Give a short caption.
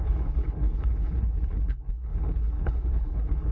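Wind buffeting a GoPro Hero 3's microphone on a moving bicycle: a loud, steady low rumble.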